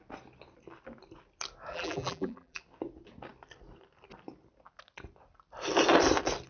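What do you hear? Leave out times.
Close-miked mouth sounds of a person eating grilled fish by hand, chewing and biting with many short crunches and smacks.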